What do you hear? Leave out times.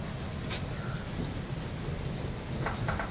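Heavy rain falling on a wet floor: a steady hiss of drops, with a few sharp close splashes and a low rumble underneath.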